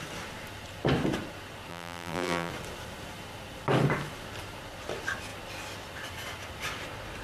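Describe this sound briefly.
Small hardwood box with wooden hinges being handled.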